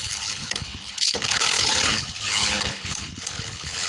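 Beyblade Burst spinning tops whirring and scraping across a plastic stadium floor, with several sharp clacks as they collide, the loudest about a second and a quarter in.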